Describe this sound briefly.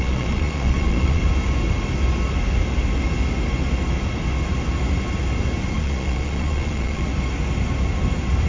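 Mariyung electric multiple-unit train moving slowly along a station platform: a steady low rumble with steady high-pitched whine tones from its running equipment.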